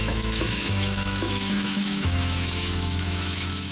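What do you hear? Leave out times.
Egg fried rice being stir-fried in a nonstick wok: a steady sizzle, with the spatula scraping and knocking against the pan now and then as it turns and breaks up the rice.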